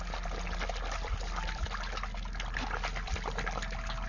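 Muddy, frothy water splashing and sloshing in a basin as a hand scrubs a small plastic toy under the surface.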